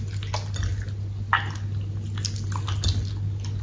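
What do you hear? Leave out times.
Soft slime being squeezed, kneaded and stretched by hand: irregular wet squelches and sticky pops, a few louder ones, over a steady low hum.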